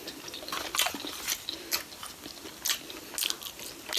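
Close-up mouth sounds of a person chewing a sushi roll: soft wet smacks and small crunchy clicks at irregular intervals, about one every half second.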